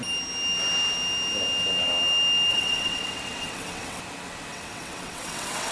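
A steady high-pitched beep lasting about three seconds, then near the end a small electric quadcopter's motors and propellers start spinning up in a rising whir.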